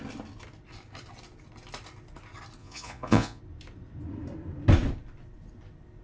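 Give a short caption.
Hard plastic card supplies clicking and knocking as they are handled.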